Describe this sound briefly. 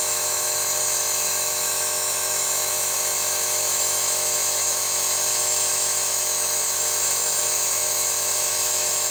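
Small electric pump running steadily with an even whine and hiss. It is working a thin hose fed into a spark plug hole during an engine carbon clean.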